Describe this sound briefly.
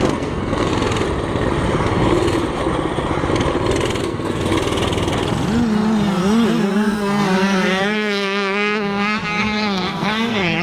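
A Coleman CT200U-EX pit bike's small single-cylinder engine running.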